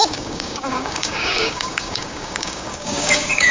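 Small fire of dry leaves and twigs crackling, with scattered sharp snaps. A short chirping call comes about a third of half a second in, and a high insect hiss rises in the last second or so.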